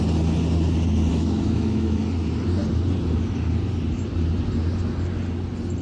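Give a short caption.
Low, steady rumble of a motor vehicle engine running.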